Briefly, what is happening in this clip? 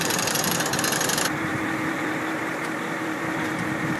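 Machinery running at a grain silo's loading spout above a truck and trailer: a steady mechanical noise with a steady hum.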